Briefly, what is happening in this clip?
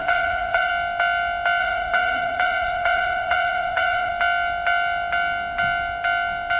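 Trains passing Japanese level crossings.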